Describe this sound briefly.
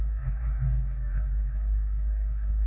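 Sand rail (dune buggy) engine running steadily, a loud low drone that holds constant without revving.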